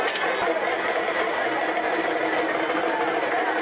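Crowd noise: many voices talking and calling out at once over a steady din.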